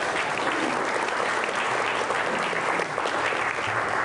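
Audience of seated diners applauding, a dense steady clapping that dies away near the end.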